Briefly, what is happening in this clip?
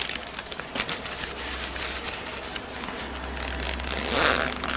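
Clear plastic bag crinkling and rustling as a soft zippered knife pouch is handled and opened.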